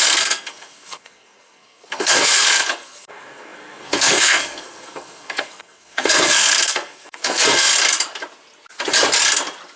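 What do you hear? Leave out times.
A Yamaha SR500 single-cylinder four-stroke engine being kick-started. Seven kicks, each a loud rush as the kick lever turns the engine over.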